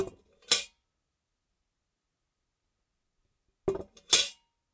Small metal bucket being set down
Setting a small metal bucket down on a surface and letting go of the handle.